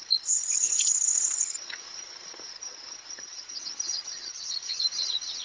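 Grasshopper sparrow singing once: two sharp ticks, then a high, thin, insect-like buzz lasting about a second. Faint, high, falling jingling notes follow in the background, from a Sprague's pipit.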